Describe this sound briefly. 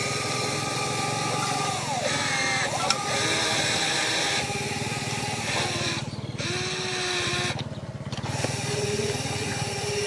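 RC excavator's small electric motors and gearboxes whining as it drives its tracks and works the boom, with the pitch shifting as the motors change.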